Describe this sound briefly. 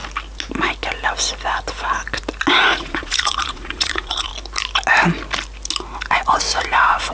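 Close-miked open-mouthed chewing of Chupa Chups Tutti Frutti bubble gum.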